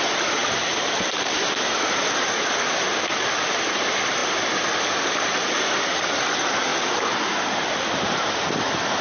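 River water rushing steadily over a rock shelf at the top of a waterfall, an even hiss with no break.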